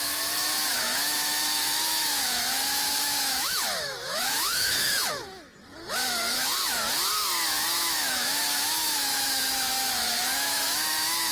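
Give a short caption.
FPV drone's brushless motors and propellers whining loudly, heard close up from the camera mounted on the drone, the pitch wavering with the throttle.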